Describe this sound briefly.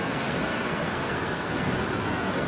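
Steady airport background noise: a low rumble of distant engines and traffic, with a faint high whine held throughout.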